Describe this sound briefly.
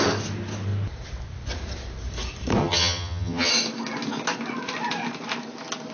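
Wooden sanding paddle and a small screwdriver knocking and clicking against a tabletop as they are handled.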